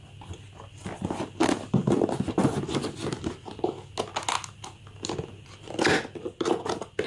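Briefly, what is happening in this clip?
Cardboard box and plastic blister packaging of a label maker being handled and opened: irregular scraping, tearing and crinkling with sharp snaps and taps.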